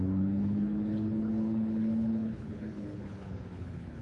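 A motor vehicle's engine accelerating past, its note rising in pitch and then holding steady before dropping off sharply about two and a half seconds in, over a low traffic rumble.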